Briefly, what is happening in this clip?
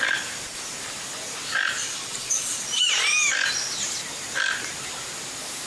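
A flock of toco toucans calling.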